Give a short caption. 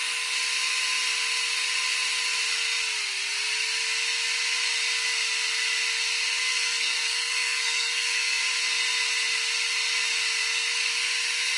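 Chainsaw running steadily at high speed as it cuts feather grooves into a wooden owl carving.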